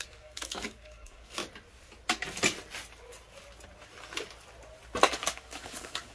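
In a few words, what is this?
footsteps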